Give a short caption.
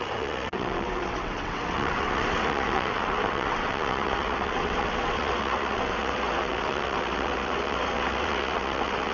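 Heavy diesel earthmoving machinery running steadily.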